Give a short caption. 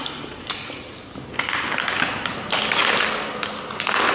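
Foil-lined deli wrapper crinkling and crackling as slices of cured meat are picked out of it by hand.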